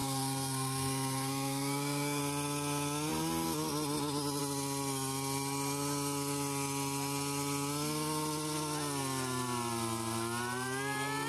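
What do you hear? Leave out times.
Small gasoline engine of a kids' mini ATV running at steady high revs while its wheels spin in mud.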